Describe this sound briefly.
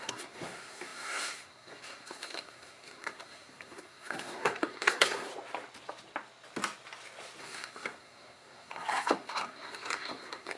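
Sheets of paper rustling and sliding as drawings are handled in a black plastic portfolio case, with several sharp clicks and knocks from the case.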